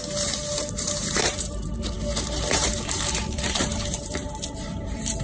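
Crinkling of clear plastic wrap and rustling of a spiral-bound paper calendar being handled, with two sharp clicks, one about one and a half seconds in and one near three seconds in.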